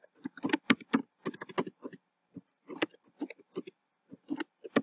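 Computer keyboard being typed on: irregular keystrokes in quick short runs with brief pauses between them.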